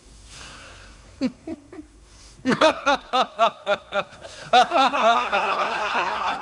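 A man chuckling, then laughing in short rhythmic 'ha-ha' pulses from about two and a half seconds in. Others join in from about four and a half seconds in, so it becomes a group of men laughing together.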